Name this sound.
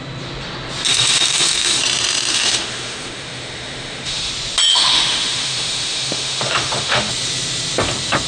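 welding and metal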